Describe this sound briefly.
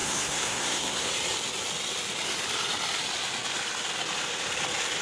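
Short bird calls over a low hum.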